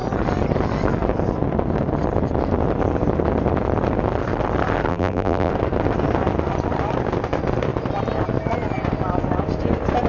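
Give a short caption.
Space Shuttle Discovery's rocket exhaust heard from miles away during its climb after liftoff: a steady low rumble thick with crackling.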